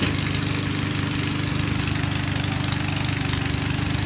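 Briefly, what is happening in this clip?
Diesel engine of heavy construction machinery idling steadily.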